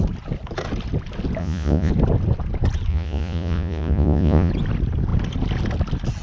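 Gusty wind buffeting the microphone, rising and falling in gusts, over choppy sea water slapping against a kayak's hull.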